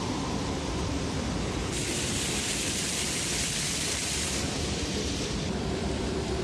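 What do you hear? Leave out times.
A wailing emergency-vehicle siren.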